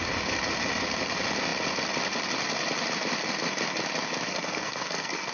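High-pressure water jet blasting into a reinforced concrete wall: a steady, dense hiss of spray with a fast, even rattle running through it.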